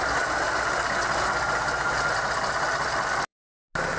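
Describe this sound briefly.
Deutz F6L 413 air-cooled V6 diesel of a Brookville 15-ton mining locomotive running steadily.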